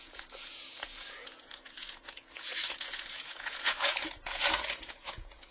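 A plastic trading card pack wrapper being torn open and crinkled by hand, crackling loudest in the middle stretch.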